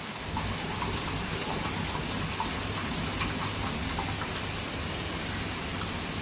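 Onions, tomatoes and ground green masala frying in oil in a pan: a steady sizzle with scattered small pops.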